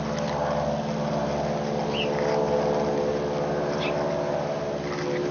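A steady motor hum, even in pitch and level throughout, with a few short high chirps over it.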